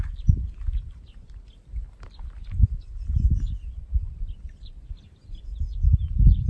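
Wind gusting on the microphone in uneven swells, with faint, scattered chirps of small birds.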